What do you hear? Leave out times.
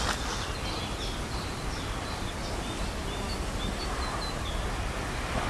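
Small songbirds chirping and singing, short high calls repeating one after another, over steady low background noise.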